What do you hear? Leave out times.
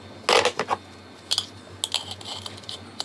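Sharp plastic clicks and knocks from a Kydex pouch and its 3D-printed PLA retention insert being handled.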